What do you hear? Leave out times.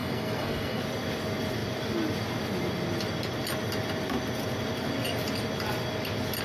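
A hand tap being worked into the stripped oil drain plug threads of an oil pan, with scattered sharp metallic clicks and clinks from the tap and its wrench over a steady background hum.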